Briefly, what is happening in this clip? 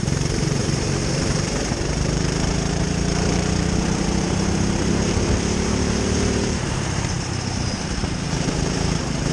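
Racing kart engine heard onboard, running hard with its pitch rising as it accelerates.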